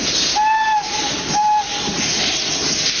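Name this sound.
steam locomotive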